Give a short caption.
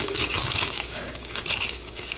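Irregular crinkling and tearing handling noises, coming in clusters of short crackles.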